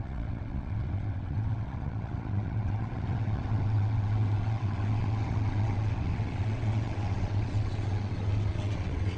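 Vintage electric train passing slowly close by, a steady low hum with rolling noise that grows louder as it comes alongside.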